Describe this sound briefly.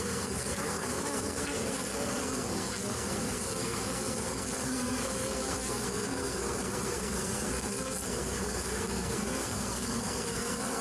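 Honey bees buzzing at the entrance of a hive: a steady hum of many wings, its pitch wavering as single bees fly in and out close by.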